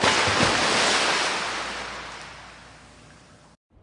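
A wave breaking and washing back: a rush of surf noise that comes in suddenly, then fades away over about three seconds and cuts off just before the end.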